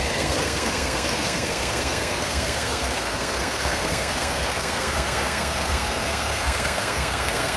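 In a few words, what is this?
stream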